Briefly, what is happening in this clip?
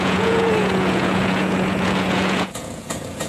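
Speedboat outboard running at speed over open water, with wind on the microphone.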